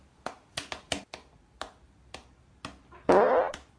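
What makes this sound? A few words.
clicks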